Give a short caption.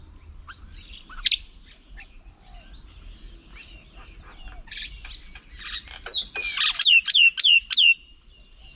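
Several birds chirping and calling.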